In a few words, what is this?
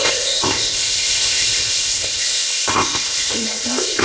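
dishes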